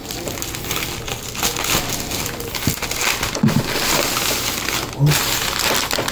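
Crumpled brown kraft packing paper and a padded mailer crinkling and rustling as they are handled and pulled open, with a soft thump a little past halfway.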